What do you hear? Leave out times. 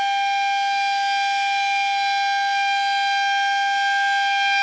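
Sterling Model M electromechanical siren, with a rotor at each end, sounding its steady alert signal.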